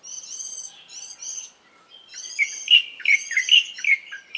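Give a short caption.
Morning chorus of small songbirds: high chirps repeated rapidly and without pause.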